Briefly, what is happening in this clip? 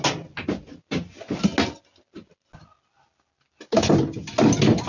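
Irregular knocks, thuds and rustling as things are handled and shifted in a small cluttered room.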